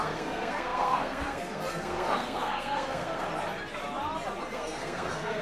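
Pub chatter: several men's voices talking over one another in overlapping conversation.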